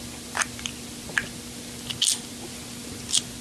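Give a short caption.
Sharp little metal clicks and scrapes, about nine of them at irregular intervals, as a thin blade pries the snap-on glass display case back off a skeleton mechanical watch until it comes loose.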